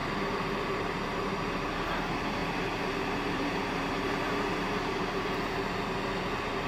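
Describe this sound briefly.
Steady droning hum of running machinery, with a few constant tones over an even rushing noise and no change in level.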